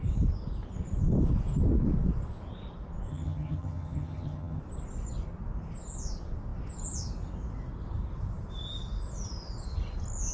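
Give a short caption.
Garden songbirds chirping and calling in quick, overlapping short notes.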